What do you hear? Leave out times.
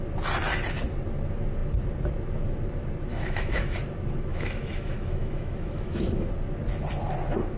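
Spoon scraping the white pith and seeds out of a halved bitter gourd.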